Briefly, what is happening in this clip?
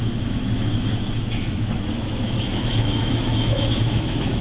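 A ship ploughing through heavy storm seas: a loud, steady mix of wind and sea noise over a constant low engine hum.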